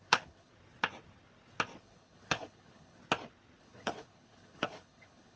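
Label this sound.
knife chopping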